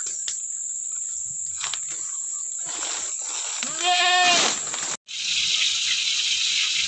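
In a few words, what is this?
goat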